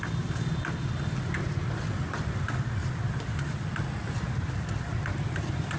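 Steady low rumble of street traffic, with scattered light metallic clicks as a metal ladle knocks against a wok while stirring frying offal.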